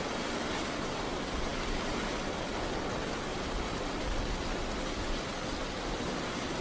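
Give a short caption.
Thunderstorm: steady rain falling, with low rolls of thunder rumbling up several times.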